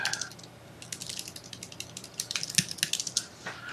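Typing on a computer keyboard: a string of quick, light keystroke clicks, thickest in the middle and stopping shortly before the end.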